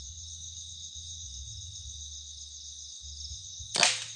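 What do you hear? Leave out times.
Crickets and other night insects chirping steadily.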